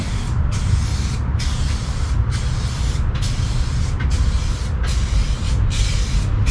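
Adhesion promoter being sprayed onto a plastic bumper corner in short hissing passes, about one a second with brief breaks between, over a steady low hum.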